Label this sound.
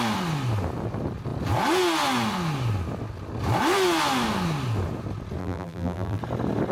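motorcycle engine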